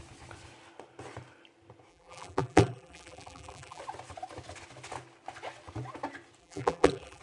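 Folded paper towel with rubbing alcohol wiped over the plastic back and glass screen of a Lenovo Vibe C smartphone: soft, uneven rubbing and handling noise, with sharp knocks of the phone on the desk about two and a half seconds in and again near the end.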